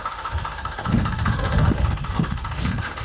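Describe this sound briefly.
Tractor diesel engine running steadily while the infielder's hydraulically raised hopper tips sugarcane into a truck.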